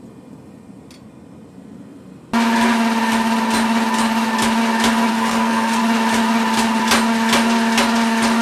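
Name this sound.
power hammer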